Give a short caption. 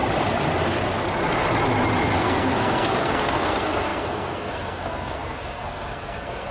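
Class 37 diesel locomotive with its English Electric V12 engine hauling a track maintenance machine past at close range.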